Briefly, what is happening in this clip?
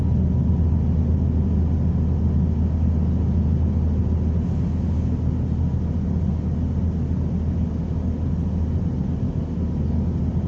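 New Flyer XN40 natural-gas city bus running, heard from inside the cabin as a steady low engine and road rumble.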